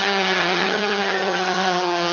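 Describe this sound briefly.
Several 50cc two-stroke cupper racing mopeds running hard at high revs as they race past. Their high engine notes overlap.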